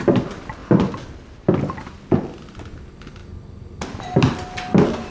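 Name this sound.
footsteps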